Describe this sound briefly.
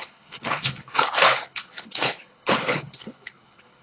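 Trading card packs being torn open and their foil wrappers crinkled, with cards handled in between. The sound is an irregular run of short crackling rustles with brief pauses.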